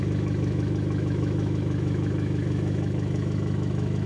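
2013 Fiat 500 Abarth's 1.4-litre MultiAir turbocharged four-cylinder idling steadily, heard close at the exhaust tailpipe: a low, even drone at constant pitch.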